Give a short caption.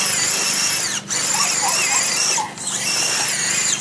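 Axial SCX10 Honcho RC crawler's electric motor and gear drive whining as it drives into mud, the pitch rising and falling with the throttle.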